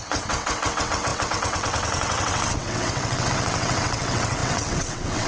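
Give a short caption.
Single-cylinder diesel generator engine running steadily with LPG gas fed into its air intake alongside the diesel, a rapid even firing beat. A few sharp cracks stand out over the running engine.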